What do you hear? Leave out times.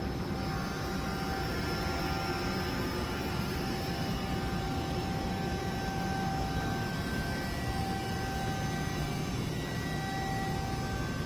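Steady drone of running industrial machinery, with faint whining tones that come and go.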